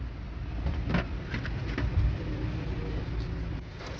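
Low steady motor rumble with a few light clicks and knocks about a second or two in.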